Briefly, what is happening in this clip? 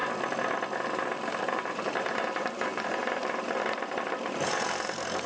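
York automotive A/C compressor, belt-driven by an electric motor on a VFD and pumping air, running steadily with a mechanical rattle and knock. A hiss over it shifts in brightness a few times.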